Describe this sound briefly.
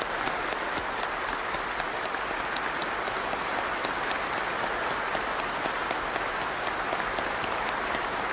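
A large crowd applauding, a dense patter of many hands clapping.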